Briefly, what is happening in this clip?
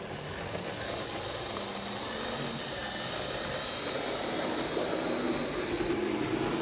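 HO scale model of an NS 1300-class electric locomotive running on the track: a steady motor whir and wheels rolling on the rails.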